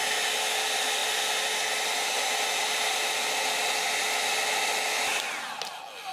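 Handheld hair dryer blowing steadily, its motor humming at a constant pitch under the rush of air. About five seconds in it is switched off and the motor winds down with a falling pitch.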